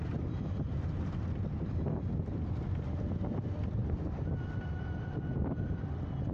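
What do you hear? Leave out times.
Steady engine and road rumble of a moving bus, heard from a window seat inside, with some wind noise on the microphone.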